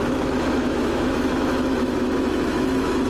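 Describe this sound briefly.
LiuGong single-drum vibratory roller's diesel engine running steadily as the roller compacts a spread layer of crushed stone.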